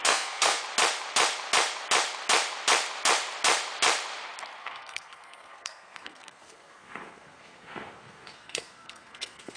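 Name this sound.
pistol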